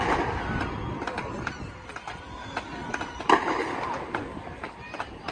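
Fireworks going off: a sharp bang right at the start and another about three and a half seconds in, with smaller cracks and crackling between. Spectators' voices are heard throughout.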